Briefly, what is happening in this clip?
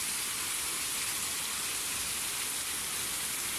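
Heavy rain falling steadily on leaves and a wet paved path, with water running off a roof edge.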